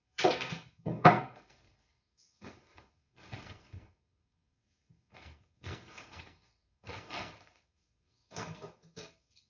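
Hand tools being rummaged on a wooden shelf: a series of irregular wooden clunks and metal clatters, separated by short quiet gaps, the loudest about a second in.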